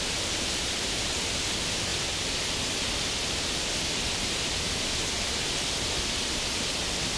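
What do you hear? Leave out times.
Two-stream waterfall pouring over rock into a pool: a steady, dense rush of falling water, hissy and bright, with no change throughout.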